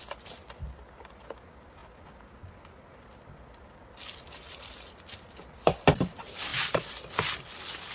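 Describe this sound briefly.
Kitchen handling sounds: stretches of rustling and scraping with a few sharp knocks.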